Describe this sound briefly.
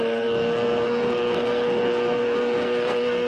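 Pit bike engine running while being ridden.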